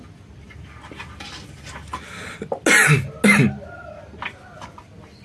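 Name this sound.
cough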